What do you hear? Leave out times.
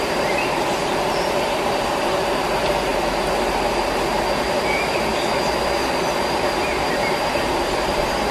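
Steady rushing of a waterfall, with a thin, steady high whine above it and a few faint short chirps.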